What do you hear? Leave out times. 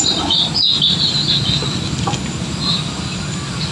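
Fried pigeon being torn apart by hand and chewed.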